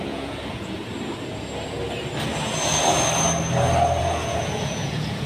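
Street traffic: an engine running steadily close by, with a car passing about three to four seconds in, the loudest moment, and a thin high whine during the pass.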